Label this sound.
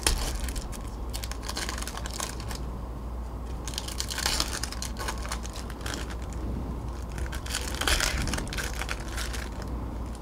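wrapper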